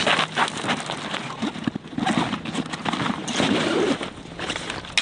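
A Vertex Gamut Checkpoint backpack being handled on gravel: it is set down and worked open, giving a quick run of clicks and knocks over rustling and crunching.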